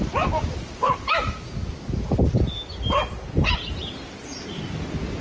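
Small dog yipping: a quick run of short, high yips, then two more after a pause, with a couple of dull thuds in between.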